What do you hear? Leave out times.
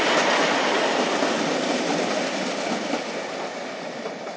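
Vintage yellow electric coast tram, a motor car with a trailer, passing close by on its rails.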